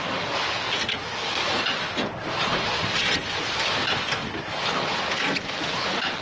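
A Land Cruiser being pushed by hand up over a steel car trailer's front-wheel stops: irregular knocks, clicks and scrapes from the truck and trailer over a steady hiss, with a heavier thump near the end.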